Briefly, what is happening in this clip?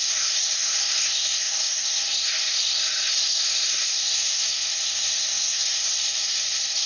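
Angle grinder with an abrasive disc dressing the welds on a stainless steel sheet-metal burner.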